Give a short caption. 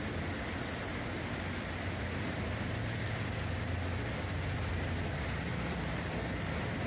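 Heavy rain pouring down onto a paved parking lot and parked cars, a dense, steady hiss.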